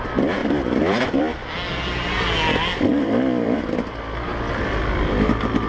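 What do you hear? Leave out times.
Two-stroke single-cylinder engine of a 2017 Yamaha YZ250 dirt bike, revving up and down over and over as it is ridden hard along a rough single-track. Scattered knocks and rattles come from the bike over the bumps.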